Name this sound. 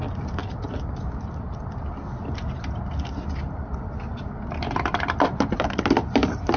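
raccoon chewing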